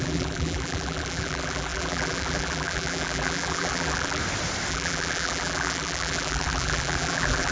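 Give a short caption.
Heavy thunderstorm rain pouring steadily.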